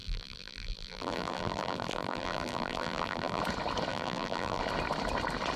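Pot of guiso (rice and vegetable stew) bubbling at the boil, a steady bubbling hiss that starts suddenly about a second in, with a few sharp pops.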